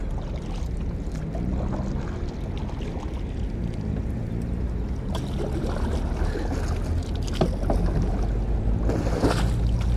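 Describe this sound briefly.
Paddle strokes driving a small wooden canoe: water swishing around the blade, with scattered light knocks, over a steady low rumble.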